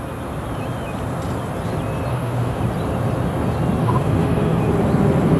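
SBB RABe 511 Stadler KISS double-deck electric multiple unit approaching on a curve, its steady rolling rumble slowly growing louder as it nears. Faint bird chirps sound over it.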